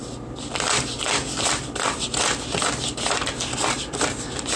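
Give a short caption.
Paper US dollar bills being counted off by hand one at a time and laid down in a spread.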